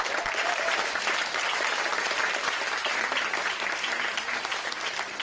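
Audience applauding: dense, many-handed clapping that eases off slightly toward the end.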